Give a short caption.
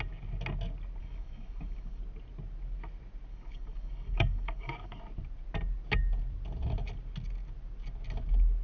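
Wind rumbling on the microphone aboard a small fishing boat, with scattered knocks and thumps.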